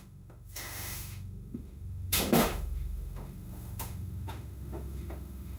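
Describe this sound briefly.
Handling of a stove's control switch and its metal mounting as it is worked free of the control panel.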